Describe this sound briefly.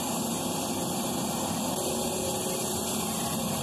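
Pressure washer's rotary surface cleaner running over concrete: a steady rush of high-pressure water from the spray bar spinning under its round housing.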